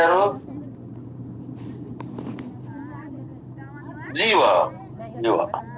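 A man speaking in short phrases, with a pause of about four seconds in which only a steady low background hum is heard.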